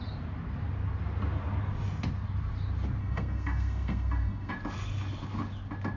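Scattered light clicks and knocks of a screwdriver working on the Land Cruiser's plastic front grille and its screws and clips, over a low rumble that stops about four seconds in.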